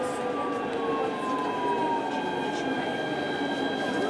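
Electric tram running along the line, its traction drive whining in several steady high tones while one tone slides slowly down over the first two seconds, over a constant rumble of wheels on rails.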